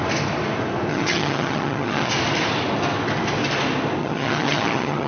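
A slalom skier's run through the gates: roughly once a second a short scrape or knock, the ski edges setting into hard snow and plastic slalom poles being struck aside, over a steady loud background noise.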